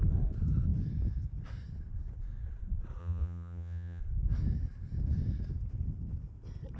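A runner breathing hard, with footsteps on a grass trail, heard through a close action-camera microphone. Low wind and handling rumble swells and fades throughout.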